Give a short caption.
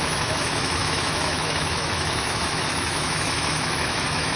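Fire truck's diesel engine running steadily at the fire scene, a constant low, even drone with no change in speed.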